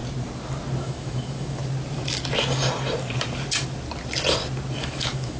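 Biting into and chewing a large fresh strawberry: wet mouth sounds with a scatter of short clicks and smacks, most of them in the second half.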